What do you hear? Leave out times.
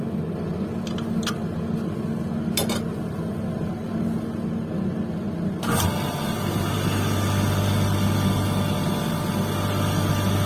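A few sharp metal clicks from a wrench on the lap disc's nut.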